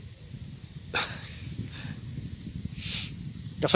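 A pause in a man's speech: two short breathy hisses, about a second in and about three seconds in, over a steady low rumble, with his voice starting again at the very end.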